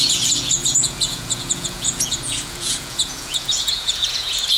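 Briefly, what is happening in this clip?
A dense chorus of many birds chirping, with short high calls overlapping one another throughout.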